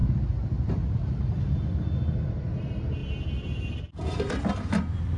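Road traffic noise: motor vehicle engines running steadily, with a few clattering knocks near the end.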